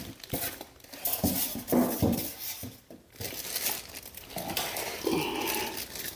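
Clear plastic wrapping crinkling and rustling as the bagged coffee grinder is handled and pulled out of its foam packaging, with a few soft knocks among the rustle.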